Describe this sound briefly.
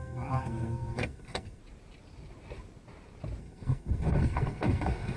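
Car engine idling, heard from inside the cabin.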